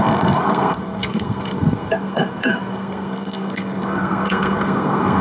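Eggs being cracked open into a glass mixing bowl: several sharp taps and clinks spread over a few seconds, with a faint steady hum underneath.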